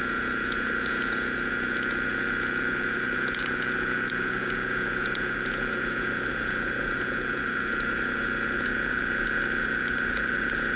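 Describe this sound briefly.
Motorcycle at motorway speed in the rain, heard from a camera on the bike: steady wind and engine noise with tyre spray and a constant high whine, and scattered small ticks of raindrops striking the camera.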